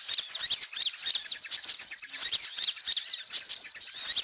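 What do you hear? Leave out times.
Konin sunbirds calling: a loud, unbroken stream of rapid, high-pitched chirps and twitters, many calls overlapping, in a lure-call recording meant to draw sunbirds in.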